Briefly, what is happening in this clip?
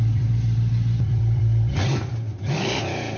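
1996 Cadillac Fleetwood's 5.7-litre LT1 V8 running steadily on its newly replaced fuel pump.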